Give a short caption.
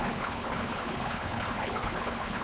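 Garden birdbath fountain running, water trickling and splashing steadily into its basin, with a faint steady low hum underneath.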